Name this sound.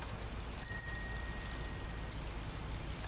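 bell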